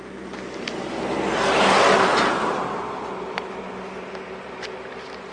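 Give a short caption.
A vehicle passing by.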